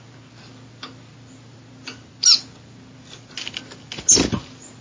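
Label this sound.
finch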